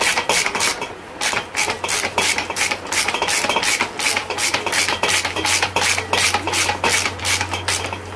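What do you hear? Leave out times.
A wrench tightening a nut on a Honda CRF motocross fork.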